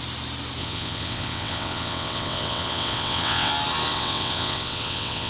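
Industrial sliding table saw running steadily, with a blade whine that rises from about one and a half seconds in as the blade cuts through a board, easing again about four and a half seconds in.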